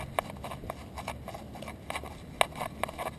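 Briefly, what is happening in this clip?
A small dog trotting on a concrete sidewalk, picked up through a camera strapped to its back.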